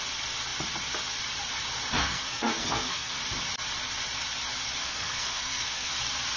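Diced tomatoes, onions and peppers sizzling as they sauté in a frying pan: a steady hiss, with a few light knocks about two to three seconds in.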